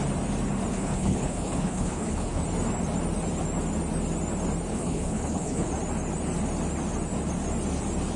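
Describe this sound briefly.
Bansal multicrop thresher running steadily under load, driven by a Mahindra Arjun 555 DI tractor, as dry crop stalks are fed into its hopper and pulled in by the spiked feeder auger. The sound is a dense, even mechanical noise over a constant low hum.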